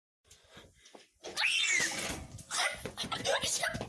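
A person's raised voice, words not clear, starting about one and a half seconds in after near silence.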